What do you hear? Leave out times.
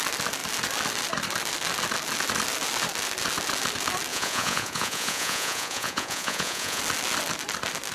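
A fireworks display firing a continuous barrage of ground-launched rising tails, with dense crackling and popping and no break.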